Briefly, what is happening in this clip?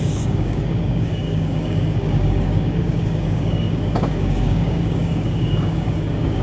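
Log truck's diesel engine running steadily to drive the hydraulic log loader crane as it lifts logs off the load.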